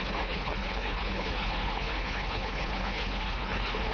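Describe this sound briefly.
Steady low drone of a ship's engines and machinery under an even rush of wind and sea, with no break or change.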